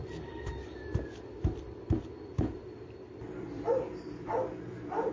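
Wooden pestle pounding boiled unripe bananas in a wooden mortar: dull knocks about twice a second for the first three seconds or so. Near the end come three short pitched calls.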